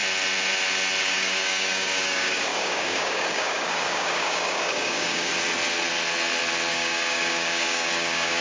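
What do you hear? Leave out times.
Quicksilver MX ultralight's two-stroke engine and pusher propeller running steadily in flight.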